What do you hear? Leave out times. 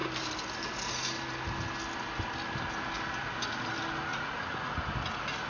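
Road traffic running past. After the crossing signal turns red, a steady electric hum from the level-crossing barrier drives starts as the booms are lowered, with a few sharp clicks.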